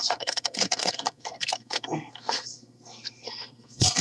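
Plastic Lego bricks clicking and clattering as the Lego gumball machine is handled up close: a quick run of clicks for about two and a half seconds, then a few scattered clicks.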